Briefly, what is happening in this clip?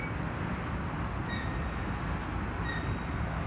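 Freight train of covered hopper cars rolling past close by: a steady rumble of steel wheels on rail. Short faint high chirps are scattered through it.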